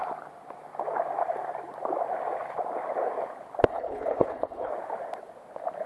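Water sloshing and splashing as someone wades through shallow floodwater, swelling with each step about once a second. A sharp knock about three and a half seconds in.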